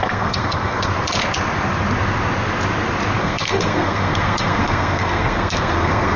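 Steady low hum of vehicle traffic with scattered sharp clicks and taps at irregular moments, the loudest a little under three and a half seconds in.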